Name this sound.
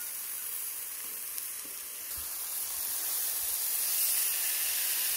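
sizzling food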